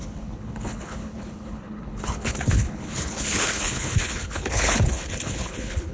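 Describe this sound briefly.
Handling noise from paper-wrapped aerial firework shells being picked up and moved close to a phone's microphone: rustling and scraping of the paper, with a few dull bumps.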